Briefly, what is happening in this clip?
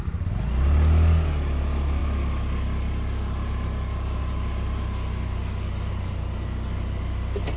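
Motor scooter engine under throttle on a muddy dirt track.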